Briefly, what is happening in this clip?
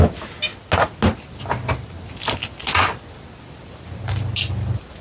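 Hand-held wire stripper clicking and snipping as the insulation is stripped off the ends of a power cord.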